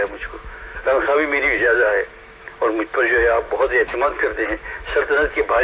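Only speech: a man preaching in Urdu, in phrases broken by short pauses, the voice thin and narrow.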